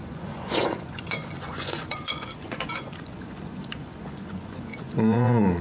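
A person eating soup with a spoon, with a few light clicks and chewing. About five seconds in comes one short hummed "mm" that rises and falls in pitch.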